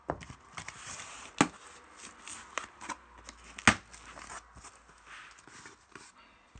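Cardboard shipping box being opened by hand: its flaps are pulled and folded back with tearing and rustling of cardboard, broken by a few sharp knocks, the loudest about four seconds in.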